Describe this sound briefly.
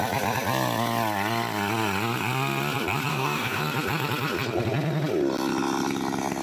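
Chainsaw cutting into a thick, hard chestnut beam, its engine pitch wavering up and down under load.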